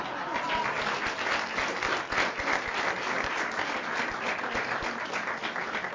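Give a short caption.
Comedy club audience applauding a punchline.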